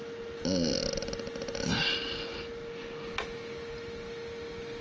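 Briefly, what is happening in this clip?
A steady mid-pitched hum.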